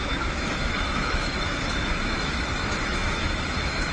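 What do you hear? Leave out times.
Steady drone of a transport aircraft's engines and rushing air, heard from inside the cabin at the open rear ramp during a paratroop drop, with a thin high whine held steady on top.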